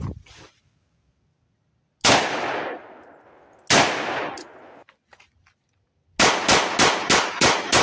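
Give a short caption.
Handgun fire from a .45 ACP HK45 Compact pistol and a Taurus 692 revolver in timed drill strings: single shots, pairs and fast strings of five to seven shots, each sharp crack trailing off in an echo. Short high shot-timer beeps sound between several of the strings.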